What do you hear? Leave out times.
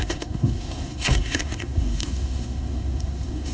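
Hands kneading, squeezing and pulling apart slime: irregular sticky pops, clicks and crackles with a tearing, crinkly sound as the fluffy slime is stretched.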